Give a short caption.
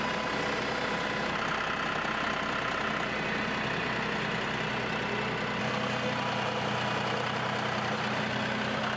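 John Deere utility tractor's diesel engine running steadily while its front loader and pallet forks move a concrete water trough.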